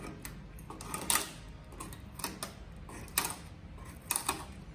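Fingers picking and scraping at paint lifted by corrosion on the Cessna 172's aluminium skin along a riveted seam: a string of irregular sharp clicks and scratches over a low steady rumble.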